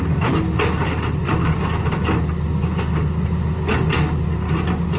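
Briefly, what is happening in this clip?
Tata Hitachi crawler excavator's diesel engine running steadily under working load, with frequent irregular knocks and clatter of the steel bucket scraping soil and striking rocks while levelling a road bed.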